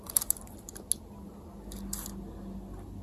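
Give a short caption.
Scattered light clicks and taps from a die-cast Majorette toy car being handled and turned over by hand.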